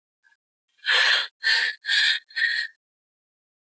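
A woman's shaky, breathy breaths as she holds back tears: one longer breath about a second in, then three shorter ones in quick succession.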